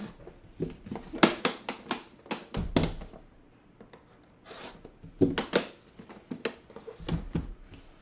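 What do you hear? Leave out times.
Handling of a metal briefcase-style trading-card box on a desk: scattered sharp clicks, knocks and dull thunks.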